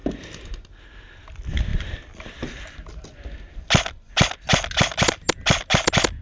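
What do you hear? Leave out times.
Airsoft rifle firing, a Krytac SPR MK2 electric gun.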